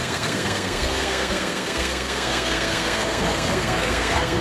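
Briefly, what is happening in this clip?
Small model-jet turbine engine (KingTech 170) on a radio-controlled BAE Hawk.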